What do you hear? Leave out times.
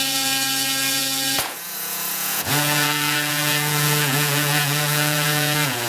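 DJI Inspire 1 quadcopter's brushless motors and propellers spinning at full speed with a steady whine.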